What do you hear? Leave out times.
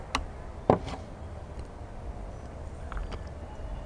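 A drinking glass handled on a table: a run of faint light clicks.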